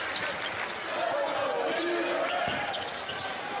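A basketball being dribbled on a hardwood arena court, with short taps, over the steady murmur of a large crowd with scattered voices.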